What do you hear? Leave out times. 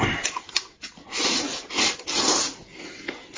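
Two people slurping noodles and chewing loudly, in repeated bursts of wet sucking slurps and mouth smacks.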